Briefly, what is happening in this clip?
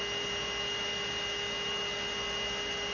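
Bee vacuum (a vacuum motor head on a bucket) running steadily with a constant whine.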